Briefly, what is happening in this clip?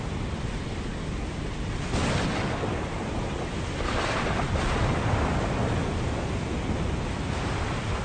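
Thunderstorm ambience: a steady rush of heavy rain with two low rolls of thunder and several louder surges of noise.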